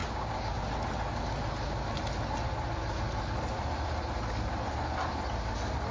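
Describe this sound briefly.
KrAZ 6x6 army truck's diesel engine running steadily under load while towing a crawler tractor.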